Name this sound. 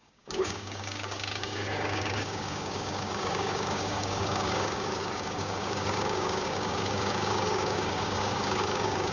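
lathe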